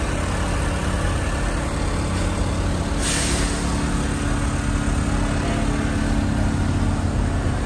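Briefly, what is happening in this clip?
A diesel locomotive engine idling steadily.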